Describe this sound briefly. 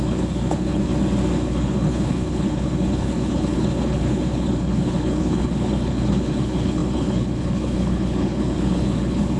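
Eurostar light aircraft's Rotax 912 engine and propeller running steadily at low power, heard from inside the cockpit, during the landing rollout and taxi.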